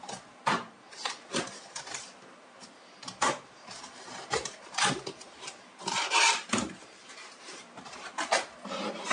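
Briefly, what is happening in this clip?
A small blade slitting packing tape on a cardboard box, in a run of short scraping strokes.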